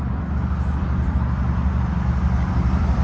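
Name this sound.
car engine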